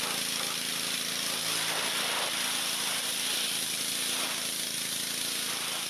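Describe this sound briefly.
Honda-engined gas pressure washer running steadily, with water hissing from the spray wand.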